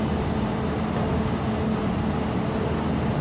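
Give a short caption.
Steady fan-like whirring hum of a running laser welding machine.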